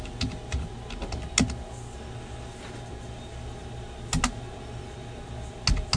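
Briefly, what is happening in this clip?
Typing on a computer keyboard: scattered, irregular keystroke clicks.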